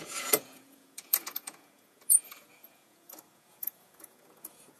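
Small clicks and a brief scrape of metal pen parts being handled on a wood lathe as the pen body is fitted between the lathe bushings, with a scraping rustle near the start and a sharper click about two seconds in.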